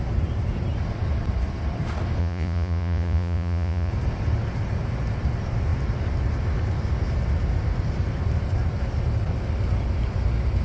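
Steady low rumble of outdoor city ambience, heaviest in the bass, with no distinct events apart from a faint click about one and a half seconds in.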